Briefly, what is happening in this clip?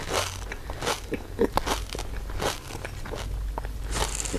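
Close-miked crunching and chewing of a whole pani puri (golgappa): the crisp fried shell, filled with spiced green water, cracking in the mouth.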